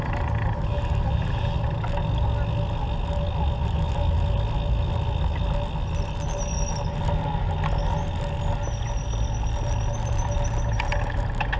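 Road traffic: a steady engine rumble and hum, with a thin high squeal from about six and a half to ten and a half seconds in.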